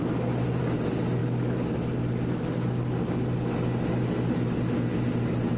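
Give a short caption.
Four Pratt & Whitney R-1830 radial engines of a B-24 Liberator, heard from inside the fuselage as the bomber moves on the ground.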